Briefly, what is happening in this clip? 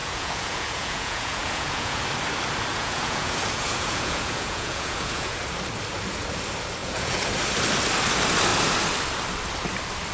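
Ocean surf.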